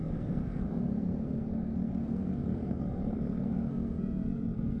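Yamaha NMAX 155 scooter engine running at a steady cruise, with wind and road noise rushing past.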